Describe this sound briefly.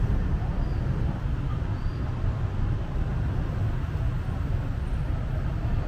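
Steady city street traffic noise: a continuous low rumble of cars and motorbikes on the road alongside, with no single vehicle standing out.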